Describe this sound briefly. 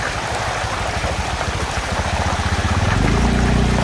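Water swirling and rushing steadily down into a whirlpool vortex, with a few small splashes along the way.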